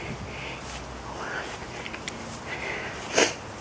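Soft footsteps on grass and the low rumble of a handheld camera being carried, with one short louder sound about three and a half seconds in.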